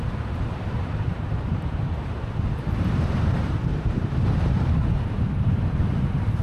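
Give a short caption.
Wind rushing over the microphone of a helmet-mounted DJI Osmo Action 4 on a moving bicycle: a steady, loud low rumble.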